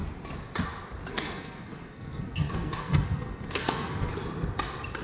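Badminton rallies: sharp cracks of rackets hitting shuttlecocks, one or two a second, with footsteps thudding on a wooden sports-hall floor, echoing in the large hall.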